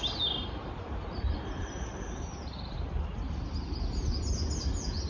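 Small birds singing: high, thin notes, with a long even whistle near the middle and a run of quick repeated notes in the second half, over a faint low rumble.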